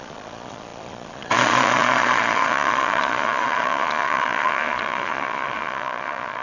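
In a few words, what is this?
vehicle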